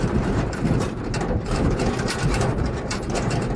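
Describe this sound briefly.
Vehicle engine running under heavy road and wind noise, heard from on board while travelling over a rough dirt road.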